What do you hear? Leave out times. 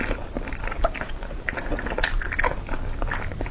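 Close-miked biting and wet chewing as braised pig's trotters are eaten, with many small clicks and smacks of the lips and soft skin.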